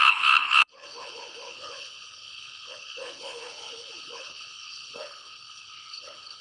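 Frogs in a rice paddy at night, calling in a loud, fast-pulsing chorus that cuts off abruptly about half a second in. After it comes a fainter, steady, high-pitched night chorus with scattered soft scratchy sounds.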